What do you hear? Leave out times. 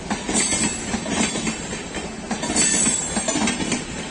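Wheels of LHB passenger coaches passing on the track.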